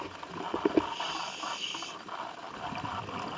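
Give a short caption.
Scuba diver breathing through a regulator, heard underwater: four breaths, each a short hiss, with bubbly gurgling between them.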